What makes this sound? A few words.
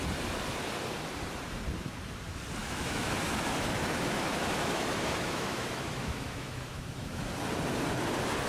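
sea waves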